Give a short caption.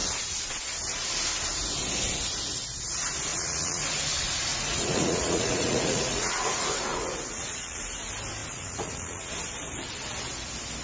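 High-pressure washer jet spraying water onto a truck's wheel and bodywork: a steady loud hiss with splashing.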